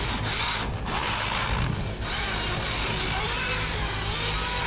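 Radio-controlled drift car whirring along, its small electric motor humming and its hard drift tyres hissing as they slide across the smooth floor; slightly louder in the first second, then steady.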